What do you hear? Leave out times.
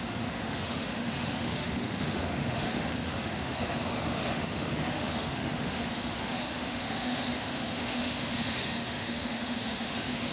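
BNSF double-stack intermodal train's well cars rolling past close by: steel wheels on rail making a loud, steady running noise with no letup.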